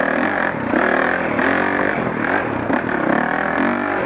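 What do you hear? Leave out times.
Dirt bike engine being ridden along a rocky single-track trail, its pitch constantly rising and falling as the throttle is worked on and off. Now and then a sharp knock or clatter from the bike over rocks and roots.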